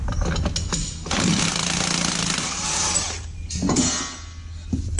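Cordless drill spinning a socket on a quarter-inch ratchet extension, running out an already-loosened bolt for about a second and a half, then winding down. Sharp metal clinks of socket and wrench come before and after.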